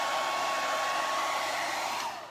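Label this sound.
hair dryer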